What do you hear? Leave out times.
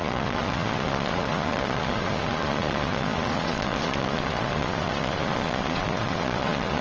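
Steady low background hum with hiss, unchanging throughout, with a couple of faint ticks.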